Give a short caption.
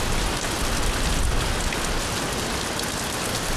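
Gentle rain falling steadily, a constant hiss with scattered individual drops ticking on a surface.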